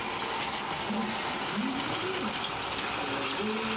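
Chili paste frying in oil in a stainless steel pan, a steady sizzling hiss as it is stirred.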